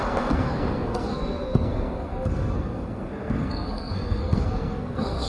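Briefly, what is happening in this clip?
Basketball bouncing on a wooden parquet gym floor as it is dribbled up court, with short high sneaker squeaks on the court now and then.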